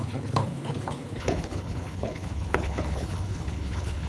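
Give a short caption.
A wooden spatula stirring cauliflower and potato through a thick curry gravy in a pan.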